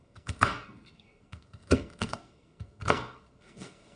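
Kitchen knife chopping shelled pistachios on a wooden cutting board: a string of irregularly spaced chops as the blade knocks against the board.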